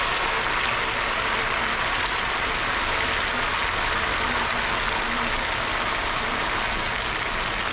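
Batter-coated potato pieces sizzling steadily in hot deep-frying oil.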